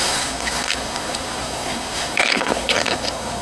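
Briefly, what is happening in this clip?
Flat stone pieces being set down and shifted on a rock: a few short stone-on-stone clacks and scrapes.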